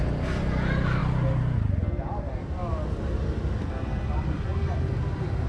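Busy street-market ambience: people talking over a steady low rumble of motor traffic, with a motorbike engine running close by during the first two seconds.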